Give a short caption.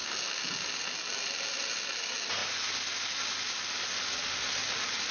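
Robotic arc welding: the welding torch's arc hissing and crackling continuously as the robot lays a seam on the steel cross bearer, with spatter.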